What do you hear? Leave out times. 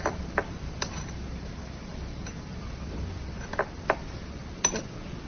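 A small metal spoon tapping and scraping against a miniature aluminium pot in scattered light clicks, as gulab jamun balls are turned in the hot oil, over a faint steady hiss.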